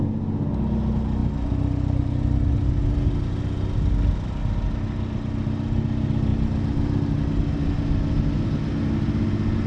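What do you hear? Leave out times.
Ford Focus ST's turbocharged engine idling steadily.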